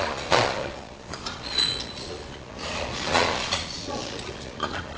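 Metal ladle scooping and clinking against a stone pot and a ceramic bowl as soup is ladled out, a few separate scrapes and clinks, one ringing briefly, with low voices underneath.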